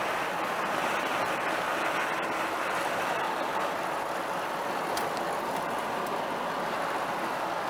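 Steady road and engine noise heard from inside a vehicle's cabin cruising at highway speed.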